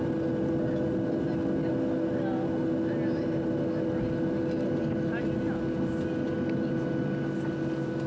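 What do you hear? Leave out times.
Steady cabin noise inside a Boeing 737-700 taxiing after landing. The constant hum and whine of its CFM56-7B engines at idle is heard through the fuselage, with faint voices beneath.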